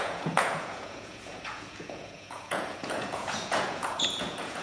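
Table tennis rally: the ball clicking sharply off bats and table again and again at an uneven pace, with a brief high squeak about four seconds in.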